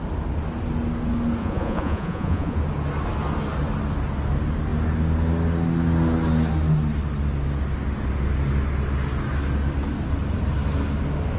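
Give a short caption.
Street traffic: a steady low rumble.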